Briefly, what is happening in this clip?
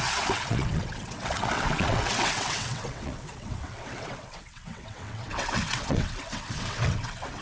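Water splashing at the side of a small boat and wind on the microphone while a hooked tope shark is held at the stern.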